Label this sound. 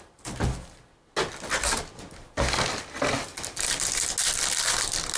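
card pack wrapper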